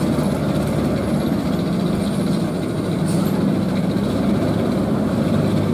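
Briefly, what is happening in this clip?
Loaded Hino dump truck's diesel engine running at low revs as the truck crawls over gravel, growing louder as it approaches.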